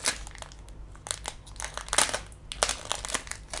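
Thin clear plastic wrapping crinkling in short, irregular bursts as hands work a comic book out of its tight plastic sleeve.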